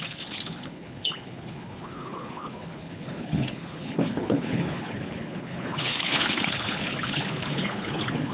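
Coconut water pouring out of a cracked-open green coconut into a stainless steel pot, trickling and splashing. The pour stops about a second in, a few short knocks follow midway, and a second coconut starts pouring about six seconds in.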